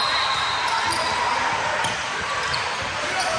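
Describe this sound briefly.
Basketball being dribbled and bounced on a hardwood court, with indistinct shouting from players and spectators echoing in a large gym hall.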